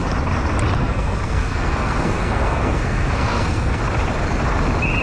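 Wind rushing over a GoPro microphone and the tyres and chassis of a downhill mountain bike running fast over a dirt trail: a loud, steady rush with a heavy low rumble. A brief steady high tone sounds near the end.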